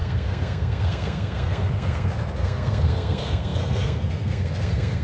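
Freight cars of a rail train, flatcars loaded with long steel rails, rolling past on the track with a steady low rumble of wheels on rail. A faint high squeal comes in around the middle.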